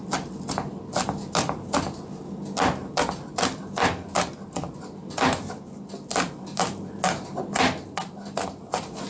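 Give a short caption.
Chef's knife mincing garlic cloves on a plastic cutting board.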